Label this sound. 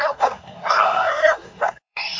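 dog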